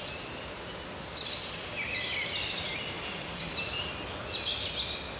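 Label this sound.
bird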